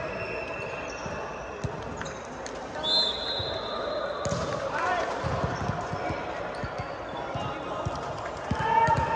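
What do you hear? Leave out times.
Indoor volleyball play in a large reverberant hall: the ball being struck and bouncing on the court in repeated sharp knocks, with several short high squeaks and players' voices calling out across the courts.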